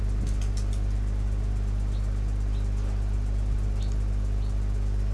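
Steady low electrical hum on the recording, with a few faint clicks.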